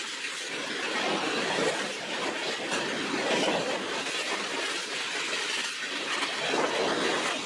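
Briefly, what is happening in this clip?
Freight train passing close by: a steady rush and clatter of wheels on rail.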